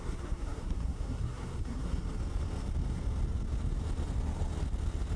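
Honda CT125 Hunter Cub's single-cylinder engine, fitted with an aftermarket engine kit, pulling steadily under a wider throttle on an uphill climb. It is mixed with a heavy low rumble of wind and road noise from riding.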